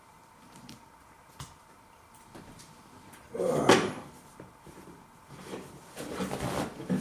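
Paper towel being pulled off a kitchen-roll stand and torn: a loud brief tearing sound about three and a half seconds in, then a couple of seconds of rustling and tearing paper near the end.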